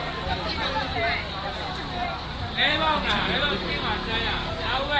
Walking in the traditional market
Yunlin County, Taiwan, 25 January